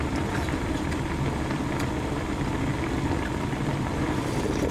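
Ramen broth boiling in a wide pot on a portable gas stove: a steady low bubbling rumble, with a faint click or two.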